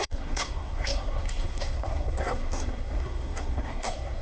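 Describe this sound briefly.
Close-up wet chewing and lip-smacking of a man eating soft mutton fat and rice, with irregular sharp smacks and squelches. A steady low hum runs underneath.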